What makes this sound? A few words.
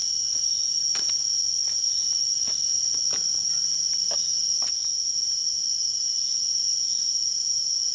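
insects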